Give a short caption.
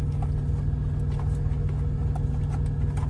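Steady drone of an idling diesel truck engine heard inside the semi-truck cab, with a few faint clicks and knocks.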